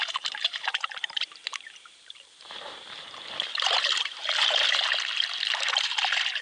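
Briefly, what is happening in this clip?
Water on top of river ice swirling down a hole in the ice in a whirlpool, gurgling and trickling as it drains.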